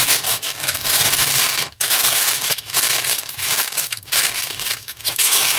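Aluminium foil crinkling and crumpling in irregular bursts as hands press and fold it around a cooked beef joint.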